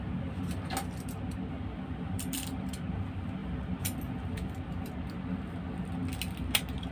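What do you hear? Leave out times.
Cellophane shrink-wrap on a plastic deodorizer cake crinkling and crackling as it is handled and slit with a box cutter.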